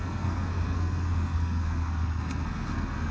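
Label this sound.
engine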